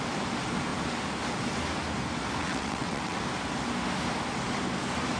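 Steady on-board ship noise: a low machinery hum under an even rushing hiss, unchanging throughout.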